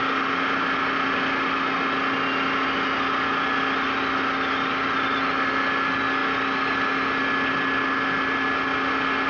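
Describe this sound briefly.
Heavy sawmill log-yard machinery running steadily, a loud hum with a constant whine.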